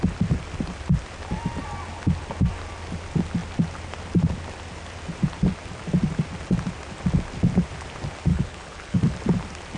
Rain in the evening, Taavi Tulev